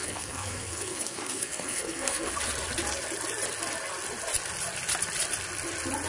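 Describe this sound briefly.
Chicken frying in hot oil in a pan: a steady sizzle with frequent small crackles and pops.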